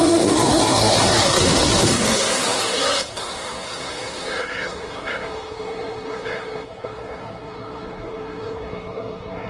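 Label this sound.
drag car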